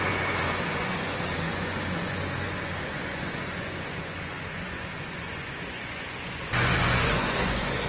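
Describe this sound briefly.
A bus and heavily loaded trucks passing close by at speed, one after another: engines running hard with tyre and road noise, the sound changing abruptly several times.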